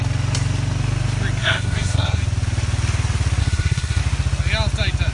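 A four-wheeler (ATV) engine running steadily while it is ridden, a deep, fast, even putter.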